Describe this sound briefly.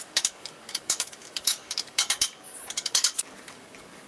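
Hand tools and loose metal parts clinking, tapping and rattling in irregular bursts while a motorcycle's front fork and triple clamp are worked on by hand.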